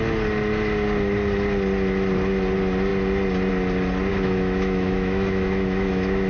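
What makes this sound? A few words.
vehicle engine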